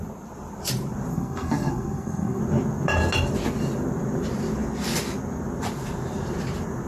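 Cookware and utensils clinking and knocking several times, the loudest knock about two and a half seconds in, over a steady low background noise.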